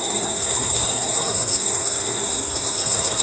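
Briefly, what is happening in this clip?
A chorus of insects calling: a steady high-pitched trill.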